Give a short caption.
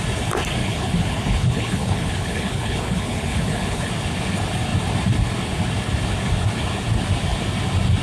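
Low, steady rumble of a moving car heard from inside the cabin, with occasional low bumps from the road.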